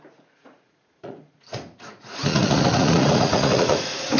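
Cordless drill running for a little over two seconds, backing a screw out of a kitchen cabinet, after a couple of sharp knocks from handling the cabinet. It starts about halfway in and cuts off near the end.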